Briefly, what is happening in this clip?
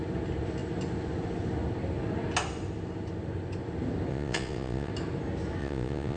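A handful of sharp metal clinks and knocks from tools and brake parts being handled at a car's front brake caliper.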